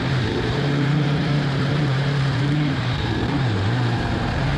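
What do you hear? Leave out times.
Two-stroke chainsaw in a chainsaw mill running at full throttle while ripping a slab lengthwise off an oak log, the chain cutting steadily through the wood. The engine note wavers slightly under the load of the cut.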